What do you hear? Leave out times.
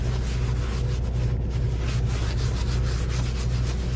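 A wad of paper towels rubbing back and forth over a plastic cutting board in repeated wiping strokes, over a steady low hum.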